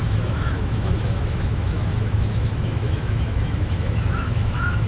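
A few short bird chirps, in pairs near the start and again about four and a half seconds in, over a steady low rumble of outdoor background noise.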